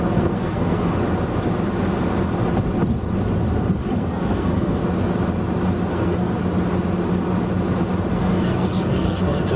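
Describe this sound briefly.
Steady road and engine noise inside the cabin of a 2011 VW Tiguan cruising at highway speed: tyre noise on the pavement under a low, even hum from its 2.0-litre turbocharged four-cylinder.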